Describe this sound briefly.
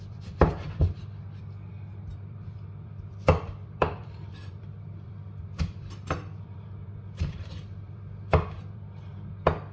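Kitchen knife chopping a tomato on a wooden cutting board: about nine sharp knocks of the blade meeting the board, spaced unevenly, some in quick pairs. A steady low hum runs underneath.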